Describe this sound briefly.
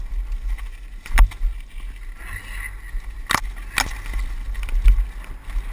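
Downhill mountain bike ridden fast over a gravel and dirt trail, heard from a helmet-mounted camera: wind buffeting the microphone over a steady rumble of tyres on loose stones, with several sharp knocks and rattles of the bike over bumps.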